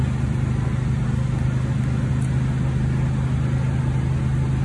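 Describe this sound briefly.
Vehicle engine idling steadily, a low even hum with no change in speed.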